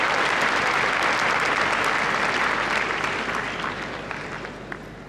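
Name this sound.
applause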